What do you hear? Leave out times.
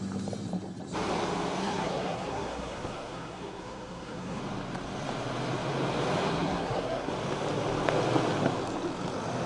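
Mercedes-Benz off-road vehicle crawling over rocky ground, its engine running low and steady while the tyres crunch and click over stones and gravel.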